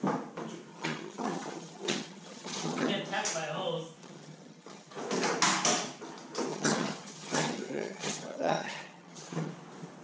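Indistinct talking mixed with knocks and clatter from work up a ladder among the barn's roof trusses.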